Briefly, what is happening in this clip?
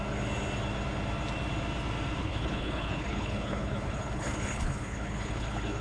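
Kenworth truck's diesel engine idling steadily, a low rumble with a constant hum.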